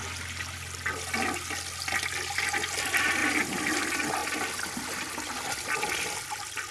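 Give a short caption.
Toilet flushing.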